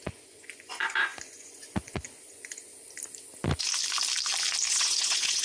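Raw peanuts frying in hot oil in a steel pan: a few light clicks and taps at first, then about two-thirds of the way in a knock and steady, loud sizzling.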